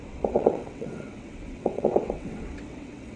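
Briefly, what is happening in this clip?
Crepitation heard through a stethoscope.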